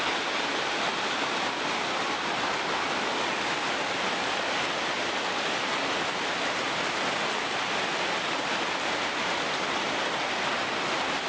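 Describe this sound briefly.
Heavy rain pouring steadily onto trees and foliage, a dense, even hiss that does not let up.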